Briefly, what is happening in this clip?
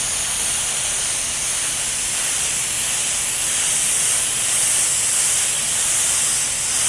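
Iwata Revolution BCR siphon-feed, double-action airbrush spraying paint.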